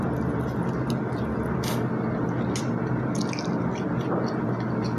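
A person chewing food close to the microphone: wet mouth and chewing noises with many small scattered clicks, over a steady background noise.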